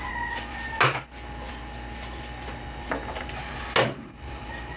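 A few sharp clacks of kitchen things or the phone being handled: a loud one about a second in, a small one near three seconds and another loud one near four seconds, over a faint steady whine.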